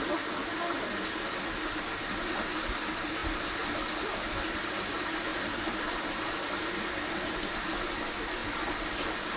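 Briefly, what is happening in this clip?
Water rushing steadily over a steady low hum.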